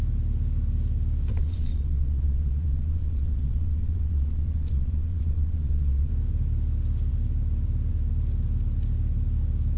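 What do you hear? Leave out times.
Jeep Wrangler TJ's 4.0 inline-six idling steadily, with a few light clinks of a steel tow chain being fastened around a log.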